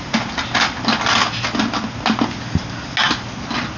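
Hard plastic toy pieces clicking and rattling against each other and a large plastic jar as a small child rummages through it, in an irregular run of clatters with one sharp click about three seconds in.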